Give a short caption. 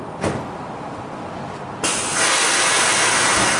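Compressed air hissing from a standing commuter rail coach's air brakes.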